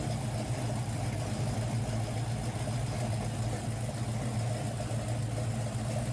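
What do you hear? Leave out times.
Pontiac GTO V8 running at a steady idle through its exhaust as the car rolls slowly past.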